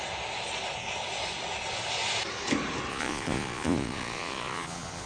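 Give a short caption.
Oxy-fuel cutting torch hissing steadily as it cuts through steel stair stringers.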